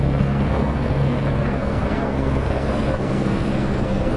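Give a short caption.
Eurocopter AS350 Écureuil light turbine helicopters running at close range: a steady turbine whine over the beat of the main rotor.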